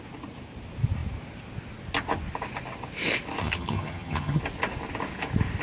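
Light metallic clicks and ticks of 10 mm bolts being turned out by hand with a screwdriver-handled socket driver, with a brief scrape about three seconds in. Wind rumbles on the microphone, building near the end.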